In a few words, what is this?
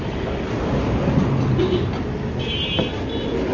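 CNC router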